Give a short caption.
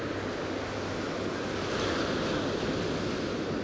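Steady rush of ocean surf with wind buffeting the microphone, and a constant low hum underneath.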